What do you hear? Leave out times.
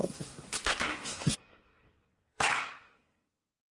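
Fireworks going off.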